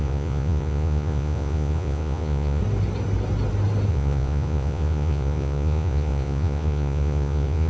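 Bombardier Dash 8-Q400's two turboprop engines and propellers, heard inside the cockpit on final approach. They make a loud, steady low drone over an even hiss, with no change in pitch.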